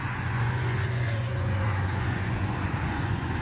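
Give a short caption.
Learjet 35's twin Garrett TFE731 turbofans at takeoff power on the takeoff roll: a loud, steady jet noise that holds without a break as the jet accelerates down the runway.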